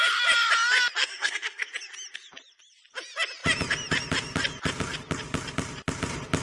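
A woman's long, high, wavering scream, then a short break and a run of rapid, choppy vocal cries.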